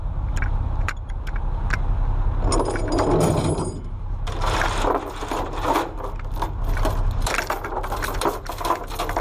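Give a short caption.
Steel tie-down chains rattling and clanking in many short metallic knocks as they are pulled loose and dropped onto a wooden trailer deck, over a steady low rumble.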